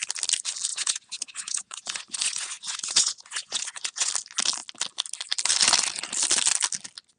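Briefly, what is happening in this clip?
Plastic and foil wrapping of a trading card box and pack being crinkled and torn open by hand.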